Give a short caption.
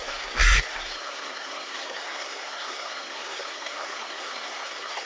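Camel grunting and groaning in a few drawn-out calls over a low rumble. After a break, a flock of mallard ducks quacks over the steady rush of flowing water.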